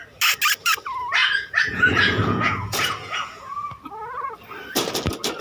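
Toy Pomeranian puppies giving short high yips and whimpers, with a few sharp clicks, the loudest about half a second to half a second in.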